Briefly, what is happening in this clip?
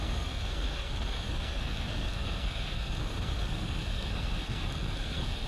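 Steady road noise of a vehicle driving at speed on a highway: a constant rush of tyres and wind with a low rumble.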